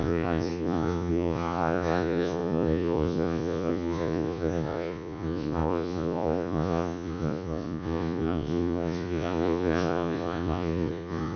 gildenstübchen - gildenstübchen, hamm-isenbeck
gildenstübchen, hamm-isenbeck
Hamm, Deutschland, 16 January 2010, ~21:00